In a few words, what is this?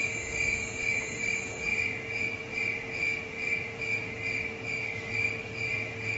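insect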